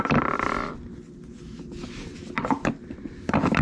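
Porsche 996 front control arms being handled and knocked against each other and the floor. A quick rattling run of clicks comes at the start, then a few sharp knocks near the end.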